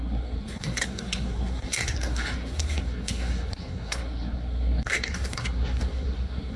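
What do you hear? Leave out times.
Scattered light clicks and taps of a spoon, a can and eggshells against a glass blender jar as ingredients are tipped in, over a low steady hum.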